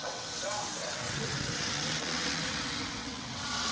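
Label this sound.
chanting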